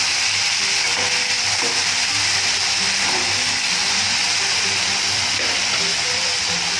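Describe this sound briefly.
Chopped onions sizzling in hot oil in a steel kadai, with a steady frying hiss.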